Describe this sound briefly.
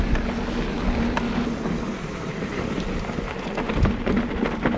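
Wind buffeting the microphone over the rumble and rattle of a mountain bike's knobby tyres rolling on dry dirt singletrack.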